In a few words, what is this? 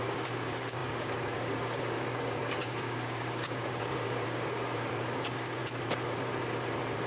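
lathe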